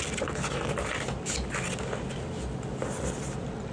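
Glossy paper pages of a CD booklet rustling and crinkling as they are handled and turned, a run of light, quick rustles that is busiest in the first two seconds and then fainter.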